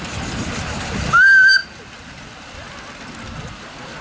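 A single short blast of a live-steam miniature locomotive's whistle, one high note about half a second long, a little after a second in. Around it, the rumble of the miniature train running on its track.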